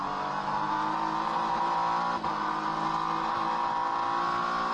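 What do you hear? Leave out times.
Racing car engine heard from inside the cockpit, an Acura NSX GT3's twin-turbo V6, running at speed.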